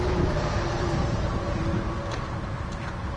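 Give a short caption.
Wind rumbling on the microphone over a faint steady hum, with a few light clicks of footsteps on a gravel path.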